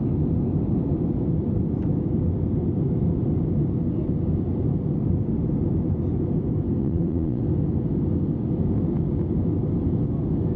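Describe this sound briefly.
Airbus A320-200 cabin noise during the climb after takeoff: a steady, low-pitched din of jet engines and rushing air heard from a window seat over the wing, with a faint steady hum.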